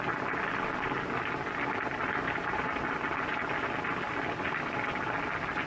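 Pot of spaghetti boiling on the stove: a steady bubbling hiss dotted with many small pops.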